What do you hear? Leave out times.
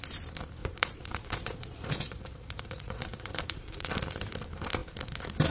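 Kindling burning under charcoal in a shichirin clay grill, crackling with many small irregular snaps and pops as the charcoal is being lit.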